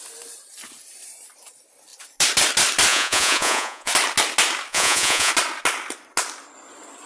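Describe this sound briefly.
Pirata zebrotto firecracker set off: a few lighter clicks.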